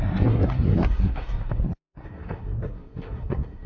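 Running footsteps on a paved path, about three strides a second, over a heavy rumble of wind and handling on the handheld camera's microphone. The sound cuts out suddenly for a moment near the middle, then the footfalls continue a little quieter.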